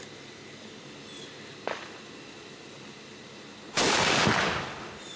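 Homemade Samoan tube cannon (faga ofe) being fired: one loud bang about four seconds in, with a second crack half a second later and a fading tail.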